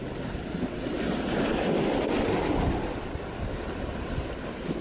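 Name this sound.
waves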